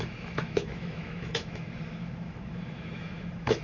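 A small handheld cutter working at the edge of a white cardboard box: several sharp clicks and scrapes, over a steady low hum.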